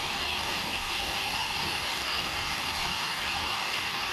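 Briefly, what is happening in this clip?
Band sawmill running steadily as its blade saws wadang (bayur) timber, with a constant high whine over the machine's hum.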